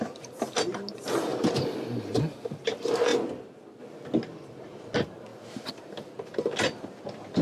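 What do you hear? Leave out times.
Motorhome kitchen drawers being pulled open and pushed shut by hand: a string of sharp clicks and knocks from the drawer fronts and catches, with softer sliding rustles between them.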